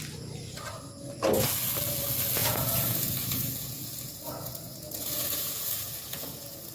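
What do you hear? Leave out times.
Molten aluminium poured from a crucible into a termite nest packed in a bucket, sizzling and hissing as it meets the nest.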